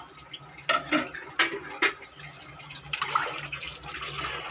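Steel ladle clinking against a cooking pot a few times, then stirring and sloshing through rice and water.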